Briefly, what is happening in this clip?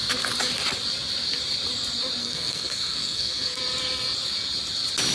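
Steady high-pitched drone of forest insects.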